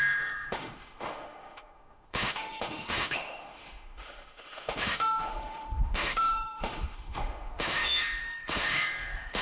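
AR-style rifle fired in slow, steady shots, about ten in all, most followed by the clear ringing clang of bullets striking steel targets downrange.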